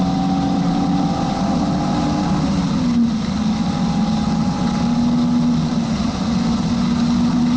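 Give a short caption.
BMW 330i's 3.0-litre inline-six pulling hard, heard from inside the cabin.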